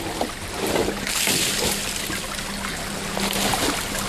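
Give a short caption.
Irregular splashing and sloshing of creek water as people wade and move through it.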